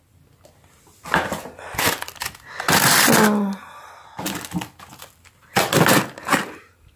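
Frozen packages and plastic containers being shoved and rearranged in a small fridge's freezer compartment: several short bursts of thunks, cracks and plastic-bag crinkling, with a brief vocal grunt about halfway through.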